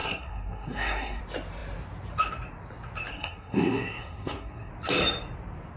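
Iron plates on handheld plate-loaded dumbbells clinking, then a loud metallic clank about five seconds in as the dumbbells are set down, ringing briefly.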